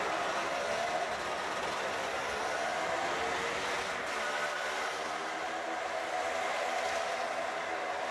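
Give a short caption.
Motorcycle engines revving.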